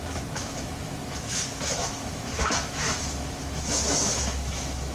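Carded action figures being handled: plastic blister packs rustle and shift, with a knock about two and a half seconds in.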